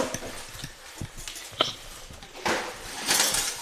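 Plastic film crinkling and rustling as wire oven racks are handled and unwrapped, with a few light clicks and knocks. There is a burst of rustling at the start, and a longer, louder stretch near the end.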